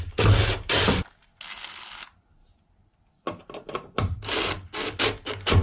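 DeWalt cordless drill-driver driving terminal screws into a 12-volt fuse block. Two short bursts of running in the first two seconds, a pause, then a quick string of clicks.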